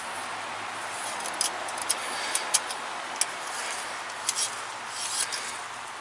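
Steady background hiss with a scattered handful of light, sharp clicks and rubbing.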